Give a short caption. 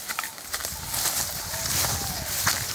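Footsteps through dry forest undergrowth.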